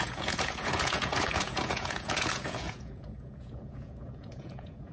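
Plastic bag of shredded mozzarella cheese crinkling as it is handled and opened, a dense run of crisp crackles that stops about three seconds in.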